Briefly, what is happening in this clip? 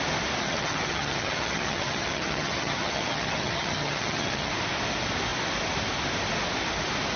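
Water pouring down a man-made tiered rock waterfall and splashing into the pool below: a steady, even rush.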